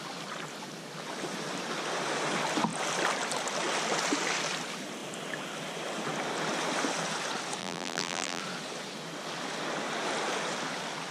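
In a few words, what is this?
ocean waves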